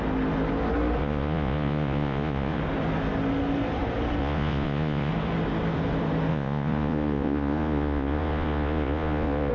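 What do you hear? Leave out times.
Yamaha R1M's crossplane inline-four through a decat Black Widow carbon slip-on exhaust, revved at standstill in a series of sharp throttle blips.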